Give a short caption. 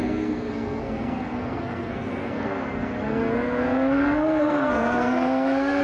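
Several motorcycle-engined kart cross buggies racing on a dirt track, their engines revving high. Overlapping engine notes climb and drop as the karts accelerate, shift and lift off through the corners.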